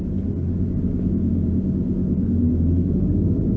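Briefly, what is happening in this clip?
A bus engine and drivetrain heard from inside the passenger saloon while the bus drives, the engine note rising and falling several times as it speeds up and slows, over a steady whine.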